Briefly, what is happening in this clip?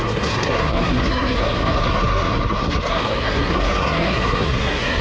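Electric go-kart's motor whining as it is driven, the whine's pitch rising and falling again and again with speed, over a steady rushing noise.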